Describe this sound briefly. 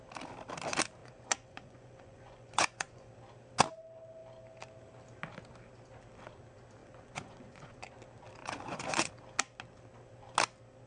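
Olympus OM-2 35mm SLR firing several times, its cloth focal-plane shutter and mirror giving sharp single clicks, with a brief faint tone after some releases. Between shots come quick rattling clusters of clicks as the film-advance lever is wound to re-cock the shutter.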